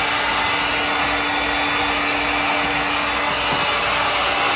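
Handheld electric heat gun blowing steadily: an even rushing hiss with a faint steady hum that drops away about two-thirds of the way through.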